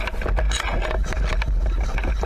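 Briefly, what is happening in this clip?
Heavy low rumble of wind and handling noise on a hat-mounted action camera's microphone, with many short scrapes and clicks from the player's gear.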